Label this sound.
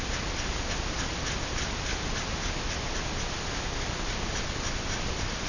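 drawing on fabric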